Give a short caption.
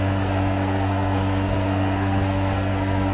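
Steady low hum with a hiss.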